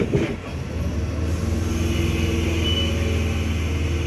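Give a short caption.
Electric commuter train running along the track.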